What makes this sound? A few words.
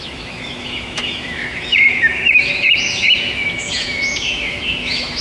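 bird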